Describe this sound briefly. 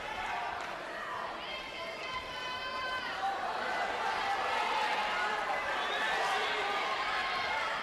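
Sports-hall din during a taekwondo bout: overlapping shouts and calls from several voices.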